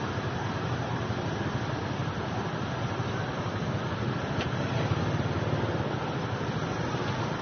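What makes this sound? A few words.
siren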